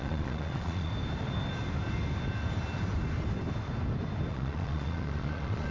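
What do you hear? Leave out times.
BNSF double-stack intermodal freight train rolling past, a steady rumble of well-car wheels on the rails.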